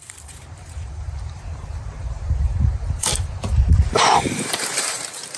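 A youth Bear Archery Royale compound bow shot with a Nock On Silverback handheld release: a sharp click about two and a half seconds in as the release fires and the string sends the arrow off, followed about a second later by a duller sound of the arrow striking the target.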